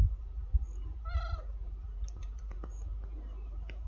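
A low thump at the very start, then a short, wavering mewing animal call about one and a half seconds in, with faint scattered clicks.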